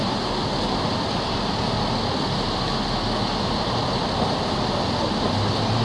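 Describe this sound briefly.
Steady city street ambience: a continuous hum of road traffic and general town noise at a busy intersection.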